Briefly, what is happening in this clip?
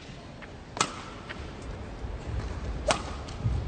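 Badminton rackets striking a shuttlecock back and forth in a rally.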